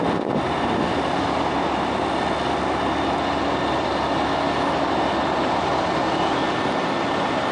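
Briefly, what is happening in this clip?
Boat engine running steadily.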